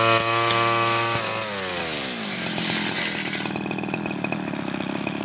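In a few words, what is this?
brush cutter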